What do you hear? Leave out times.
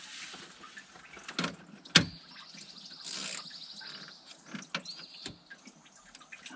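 Hand tools at work on a truck's radiator mounting: scattered clicks and knocks of metal tools and parts.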